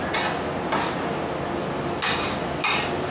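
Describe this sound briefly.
Spoon scraping and knocking against a ceramic plate while scooping up curry and rice.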